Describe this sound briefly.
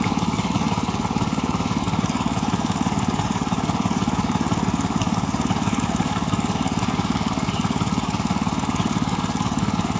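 Small engine of a water pump running steadily at one constant speed, drawing water out of the pond through its hose.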